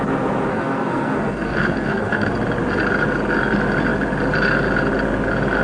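Locomotive-works machine-shop noise: a steady mechanical din from heavy machinery such as the lathe machining a cast locomotive wheel. After about a second and a half, a high, wavering squeal rises over it.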